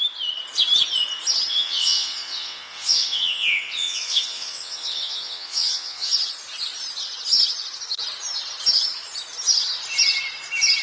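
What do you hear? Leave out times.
Songbirds singing in chorus: many overlapping chirps and fast trills, one after another without a pause.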